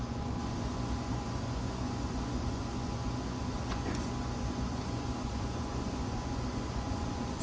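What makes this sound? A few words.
EDS detector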